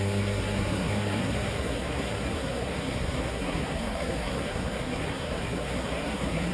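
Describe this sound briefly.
Steady rush of water spilling over a low concrete weir.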